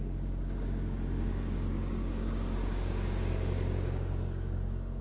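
Semi truck's diesel engine idling, a steady low hum that swells slightly in the middle.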